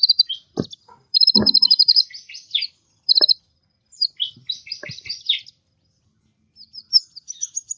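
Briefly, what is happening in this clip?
Kolibri ninja (copper-throated sunbird) singing in lively, high-pitched bursts: short chirps and fast twittering trills repeated with brief pauses.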